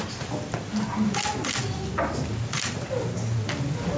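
A few sharp clicks, the loudest two close together about one and a half seconds in and another near three seconds, over faint low murmuring voices.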